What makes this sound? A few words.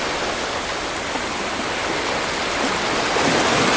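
ocean waves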